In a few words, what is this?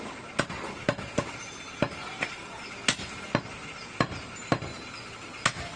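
meat cleaver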